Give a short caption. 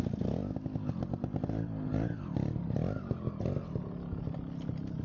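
Trials motorcycle engine revved up and down again and again at low speed, the throttle blipped over and over, with scattered clattering knocks.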